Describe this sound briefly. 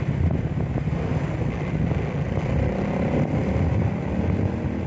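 Road traffic and motor engines heard while riding along a busy road, with wind rushing over the microphone.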